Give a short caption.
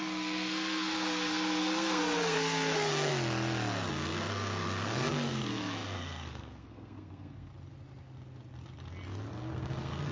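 Modified two-wheel-drive pulling truck's engine at full throttle, pulling a sled.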